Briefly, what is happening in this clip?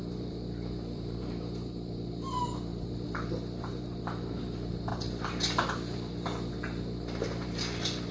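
Puppies eating dry kibble from a metal tray and bowls: scattered small crunches and clicks of kibble against metal, with a few louder knocks, over a steady low hum.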